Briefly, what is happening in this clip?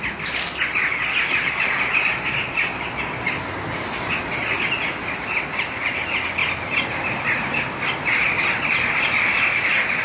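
A flock of birds calling at once, a steady dense chorus of many overlapping calls.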